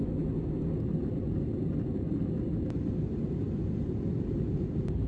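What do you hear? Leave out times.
Steady in-flight cabin noise of an Airbus A320-200: an even low rumble of engines and airflow that does not change.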